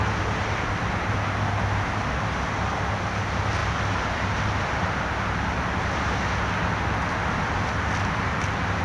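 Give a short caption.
Steady road traffic: a continuous hiss of tyres with engines humming underneath.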